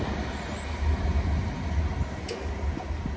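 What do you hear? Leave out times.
CSX freight train of open hopper cars rolling past, with a heavy steady rumble of wheels on rail and thin high ringing from the wheels.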